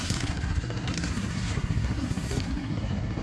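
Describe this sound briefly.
An engine runs steadily with a low, even hum.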